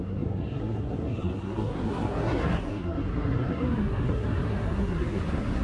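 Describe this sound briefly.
Genovation GXE electric supercar at very high speed, past 200 mph.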